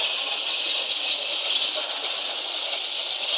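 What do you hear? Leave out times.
Many caged canaries chirping and singing at once, a steady high-pitched chatter.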